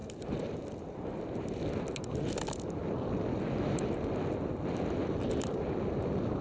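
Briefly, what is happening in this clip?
Skis gliding through deep powder snow, heard as a steady rush mixed with wind on the microphone. A few sharp clicks and knocks come through.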